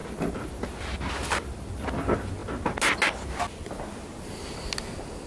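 A few scattered clicks and knocks of hand work on car parts, the loudest a quick double knock about halfway in, over a low steady workshop background.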